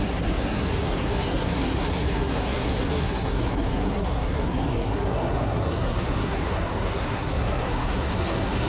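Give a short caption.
Waterfall's falling water making a steady rushing noise.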